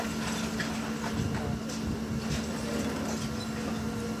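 Heavy machine's engine running with a steady hum, with irregular knocks and clatters over it, typical of demolition work.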